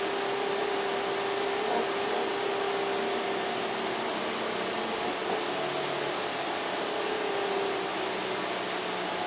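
A 2010 NABI 31-LFW natural-gas bus under way, heard from inside the cabin. Its Cummins L Gas engine and ZF transmission make a steady whine over road noise.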